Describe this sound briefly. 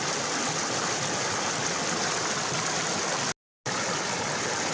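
Rushing water of a rocky stream cascading over boulders, a loud steady splash and roar of white water.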